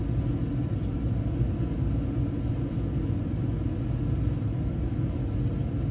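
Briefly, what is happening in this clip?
Scissors cutting paper in slow, faint, scattered snips over a steady low rumble.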